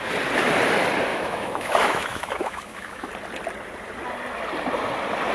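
Small waves washing in and out over sand in the shallows, a hissing rush that swells about half a second in and again near the end, with a brief sharper burst of noise about one and a half seconds in.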